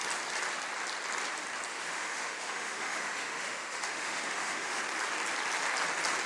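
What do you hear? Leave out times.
Audience applauding steadily, sustained clapping throughout, with a few faint whoops.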